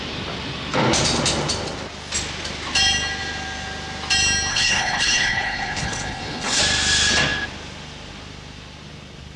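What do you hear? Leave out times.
Colliery steam winding engine running through a hoist.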